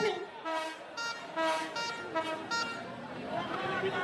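A horn blown in a quick series of short toots, about seven in the first three seconds.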